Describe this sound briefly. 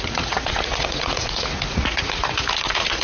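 A small group of people clapping.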